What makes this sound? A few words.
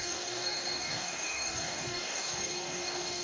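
vacuum cleaner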